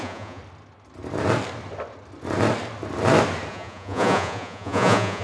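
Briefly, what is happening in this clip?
Mercedes-Benz W 125 Grand Prix car's supercharged straight-eight engine revved in short blips over and over.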